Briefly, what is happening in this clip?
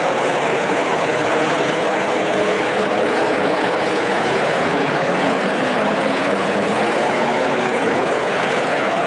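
Several demolition derby cars' engines revving at once, their pitches overlapping and sliding up and down without a break.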